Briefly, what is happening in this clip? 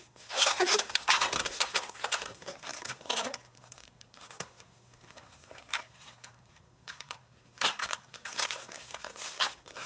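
Inflated 260 latex modelling balloon squeaking and rubbing under the hands as it is twisted and bent into shape, in many short, uneven bursts.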